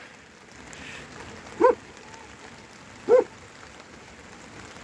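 Gaddi shepherd's dog barking twice, about one and a half seconds apart, over a steady hiss of rain. The shepherds take the heavy barking as a sign that a bear may be near.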